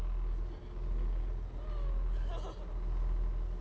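A tour boat's engine running with a steady low drone, heard from inside the boat's wheelhouse.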